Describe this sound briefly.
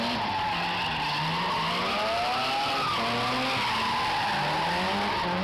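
Two drift cars, a Mazda RX-7 and a Nissan Silvia S15, drifting in tandem: engines revving up and down over and over as the drivers work the throttle, over continuous tyre squeal and skidding.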